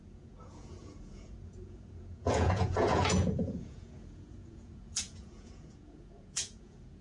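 A burst of rustling and handling noise, then two short sharp snips of bonsai scissors cutting white spruce twigs.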